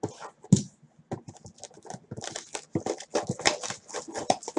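Plastic shrink-wrap being torn and peeled off a sealed trading-card hobby box, an irregular run of crinkles and crackles that grows denser and louder in the second half.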